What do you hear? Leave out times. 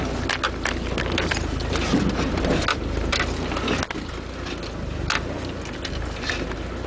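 Land Rover Discovery's four-cylinder turbodiesel heard from inside the cab, running low and steady while crawling over a rutted track. Many irregular sharp knocks and rattles come from the body and loose gear as the vehicle lurches over the ruts.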